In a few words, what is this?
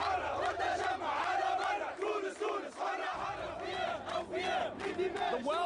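crowd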